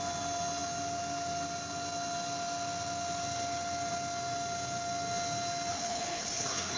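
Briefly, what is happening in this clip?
High-speed CNC milling machine cutting aluminium sheet with a small end mill: a steady high whine from the spindle over a constant hissing cutting noise, with a few brief louder rasps as the cutter moves through the metal.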